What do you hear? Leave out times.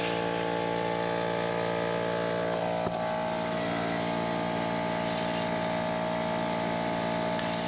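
Air compressor running steadily with a constant pitched drone as it feeds compressed air into an RV's fresh-water lines to blow out the water.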